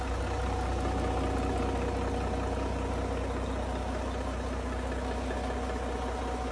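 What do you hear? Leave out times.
Yanmar marine diesel engine running steadily at idle.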